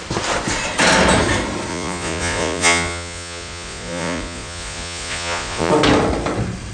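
Metal wire grill basket and oven rack clattering and scraping as they are slid into an oven, with a sharp clank about a second in and another near three seconds. Near the end the oven door is swung up closed.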